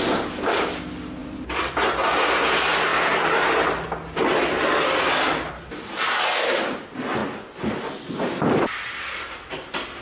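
Stiff brown floor-protection paper being unrolled and slid across a floor, rustling in a series of long swishes. A short, sharp rip stands out near the end.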